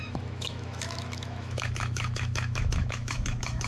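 Eggs being beaten in a white ceramic bowl: a utensil clicks against the bowl in quick, even strokes, about five or six a second, starting a little under two seconds in. A steady low hum runs underneath.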